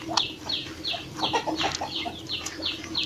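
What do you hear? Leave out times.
A flock of ducks and ducklings calling faintly.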